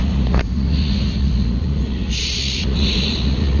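Steady low hum inside a passenger train carriage, with a sharp click about half a second in and a short hiss a little after halfway.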